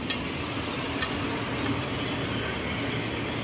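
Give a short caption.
Metal spatula clinking and scraping on a flat steel roti griddle while roti fry, a string of irregular sharp taps over a steady hiss.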